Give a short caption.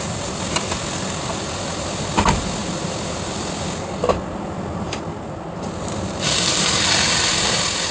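Chopped bitter gourd and onion sizzling steadily in a covered stainless steel pan.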